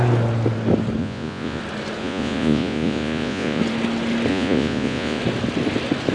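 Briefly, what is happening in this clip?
Wind rushing over the microphone of a moving bicycle, with a motor vehicle passing.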